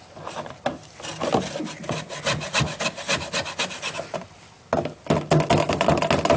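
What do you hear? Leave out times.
Cupcake batter being mixed by hand, a utensil scraping and rubbing against the mixing bowl in quick repeated strokes. The strokes come in spells with short pauses between them.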